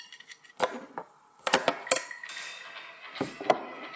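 Tableware being handled on a table: several sharp clinks and knocks of a ceramic dish, a drinking glass and cutlery being set down and picked up.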